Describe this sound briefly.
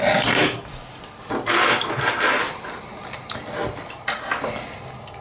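Hands handling plastic K'nex pieces and rubbing on a wooden tabletop: several short bursts of rustling with a few sharp clicks.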